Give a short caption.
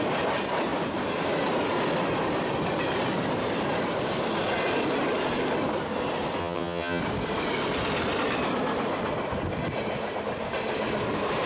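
Freight train cars, coil steel cars and tank cars, rolling steadily past close by: a continuous loud rumble with rhythmic clickety-clack of wheels over the rail joints, and a few brief high squeals from the wheels.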